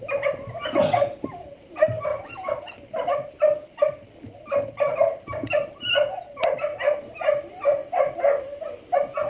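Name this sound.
dog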